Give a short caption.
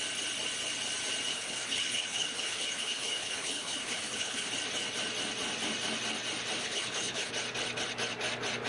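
Metal lathe running with a hand tool, apparently a file, held against the face of a spinning locomotive wheel, making a steady scraping, grinding noise.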